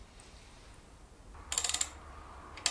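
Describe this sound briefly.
Scattered metallic clicks and clinks, some in quick clusters, from hand tools and hardware as handlebars are fitted into the clamp on a moped's front fork.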